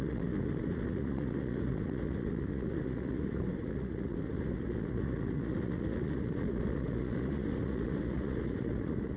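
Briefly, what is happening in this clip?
Steady rumble of flight wind buffeting the microphone of a paraglider pilot's harness-mounted camera.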